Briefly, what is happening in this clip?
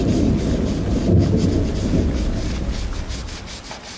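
Sandpaper rubbed by hand in rapid, even back-and-forth strokes.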